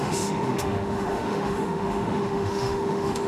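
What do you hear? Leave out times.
Cabin noise of a Boeing 737-8200 taxiing at low speed after landing: a steady drone from the idling CFM LEAP-1B engines and cabin air, with a constant hum running through it.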